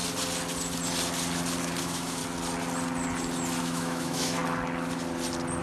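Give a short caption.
A steady low mechanical hum holds one unchanging pitch throughout.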